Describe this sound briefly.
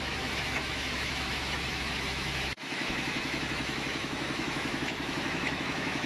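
Band sawmill running steadily, its drive engine and blade cutting a large trembesi log, with three brief sharp dips in the sound.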